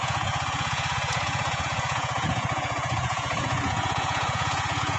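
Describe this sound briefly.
Small motorcycle engine running steadily with a rapid, even low pulse.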